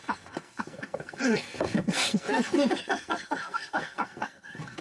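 A man laughing heartily in quick bursts, with others laughing along, and a brief hiss about two seconds in.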